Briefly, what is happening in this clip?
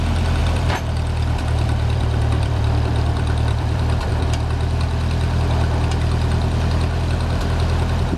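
Ford 8N tractor's four-cylinder flathead gasoline engine idling steadily.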